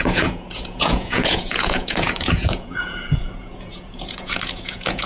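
A plastic trading-card pack wrapper crinkling as it is handled and snipped open with scissors: a run of short crackles and snips, with a brief pause a little past the middle.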